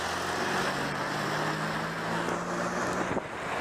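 Wind rushing over a helmet-mounted microphone while riding in traffic, with a steady low engine hum from a vehicle close by.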